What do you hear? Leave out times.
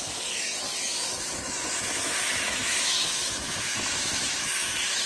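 A few sharp knocks.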